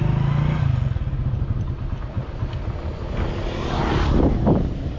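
A vehicle's engine running as it drives off along a jungle track, with a louder rush swelling up about four seconds in.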